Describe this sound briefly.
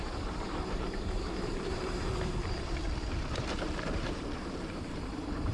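Enduro mountain bike ridden on a dirt trail: wind buffeting the microphone over the hiss of tyres rolling on dirt and gravel, with frequent knocks and rattles from the bike.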